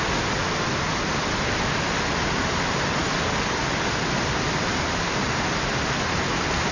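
Steady rush of a creek's water running over riffles.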